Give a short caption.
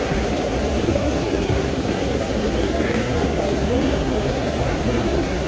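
River water flowing past close to the microphone: a steady, even rush with no single events.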